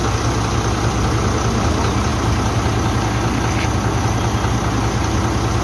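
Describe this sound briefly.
A vehicle engine idling steadily under an even background hiss.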